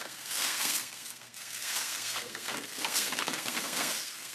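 Irregular rustling and crinkling of presents and their packaging being handled, with no steady tone or rhythm.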